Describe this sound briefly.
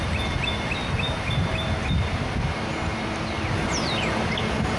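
Birds calling over steady outdoor noise with a low rumble.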